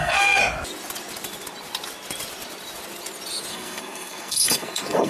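A rooster crowing once, a pitched call in two parts lasting about a second and a half. Near the end come a few short, sharp hissing bursts, then a rough scraping noise starts.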